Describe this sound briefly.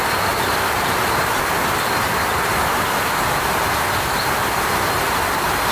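Steady background noise, an even hiss, with a faint thin high tone held throughout; no distinct calls or knocks stand out.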